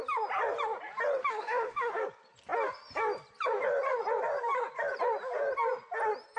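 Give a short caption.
A pack of bear hounds barking and baying without let-up at a treed bear, many voices overlapping.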